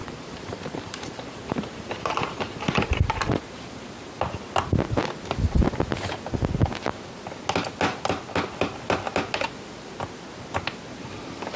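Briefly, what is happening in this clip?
Small Phillips screwdriver taking screws out of the plastic base of a Sony Vaio F series laptop: irregular clusters of light clicks and taps as the tip seats and turns.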